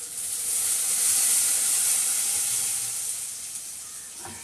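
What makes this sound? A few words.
sizzling oil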